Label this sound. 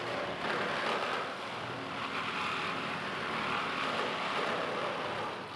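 reciprocating saw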